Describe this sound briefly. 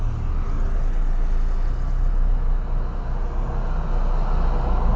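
Ford Fiesta Supercharged's 1.0-litre supercharged Zetec Rocam engine running under way, with road noise, heard from inside the cabin.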